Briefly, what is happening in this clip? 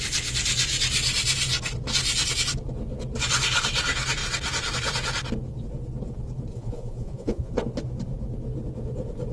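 Toothbrush scrubbing teeth, faint, in spells.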